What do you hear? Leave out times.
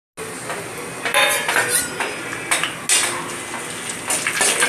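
A long metal ladle stirring in a steel kadai, clinking and scraping against the pan, with three sharp clanks. Under it is a steady sizzle of whole spices frying in hot ghee and oil.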